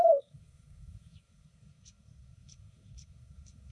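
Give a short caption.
Spotted dove cooing.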